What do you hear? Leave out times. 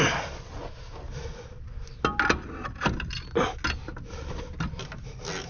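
Irregular metallic clinks, knocks and scrapes of drum-brake shoes and spring hardware being worked into place on a 1974 Mack R600 truck's wheel end.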